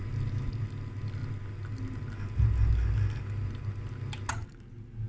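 Espresso machine's pump humming low and steadily while a shot pours from the portafilter spouts into two cups; about four seconds in it cuts off with a short hiss as the shot is stopped.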